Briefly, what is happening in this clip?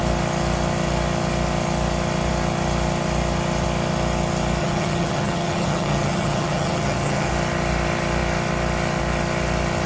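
Homemade snow-making setup running: a small engine drives it with a steady hum and a low regular pulse, under the even hiss of the snow gun's nozzles spraying mist.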